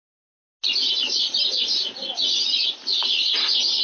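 Many small birds chirping in a rapid, continuous chatter, faint. It starts just under a second in.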